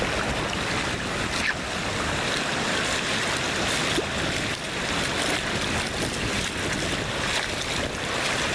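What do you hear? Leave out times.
Steady wind noise on the microphone, with ocean surf washing in behind it.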